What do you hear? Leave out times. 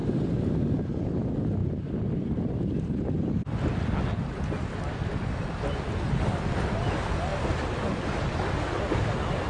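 Wind buffeting the camera microphone over the rush of water, a loud, dull rumble that cuts off and restarts abruptly several times as the clips change.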